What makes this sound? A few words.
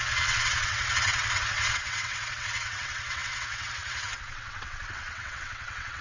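ATV engine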